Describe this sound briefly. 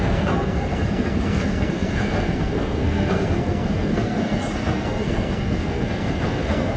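Container freight train wagons rolling past close by: a loud, steady rumble of steel wheels on the rails.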